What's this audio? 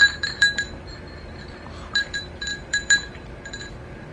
Sound effects > Animals
Dog Dining Bowls 2
Two dogs eating out of porcelain bowls. Clanging and clattering of their dog tags hitting the edge of the bowls as they nosh.